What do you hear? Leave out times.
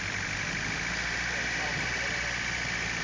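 Exposed engine of an open-frame vehicle running steadily, heard close up as the vehicle drives.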